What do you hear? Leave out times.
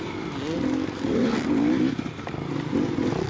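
Enduro dirt bike engine heard close up from on the bike, revving up and down in quick, repeated throttle bursts as it is ridden over a dirt race track.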